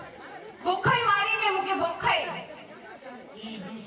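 Speech only: a voice speaking over a microphone, about a second in, with chatter behind it.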